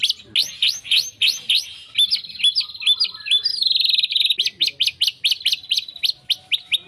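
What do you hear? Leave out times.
White-rumped shama singing hard: long runs of rapid, sharp repeated notes, broken by whistles that slide down in pitch.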